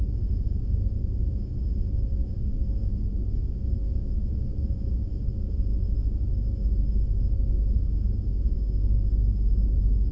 ferry Stockholm-Helsinki, contact
2nd deck of the ferry, a cabin. 4 channels recording: convebtional and contact mics
Åland Islands, October 2017